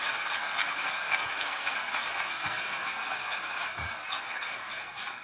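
Audience applauding, a steady patter of many hands that tapers off near the end.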